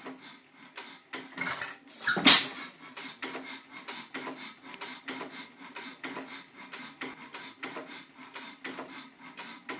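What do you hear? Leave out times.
4 HP Ohio sideshaft hit-and-miss engine running after restoration, coasting on its flywheels with a steady even clicking.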